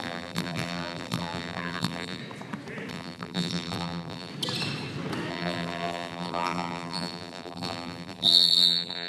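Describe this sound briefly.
Basketball game on a hardwood gym floor: the ball bouncing in repeated sharp thuds, short high sneaker squeaks and players' voices calling out.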